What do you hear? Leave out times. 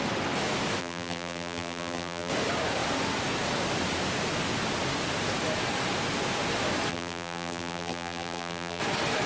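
Heavy rain pouring down onto a street: a dense, steady hiss of rainfall.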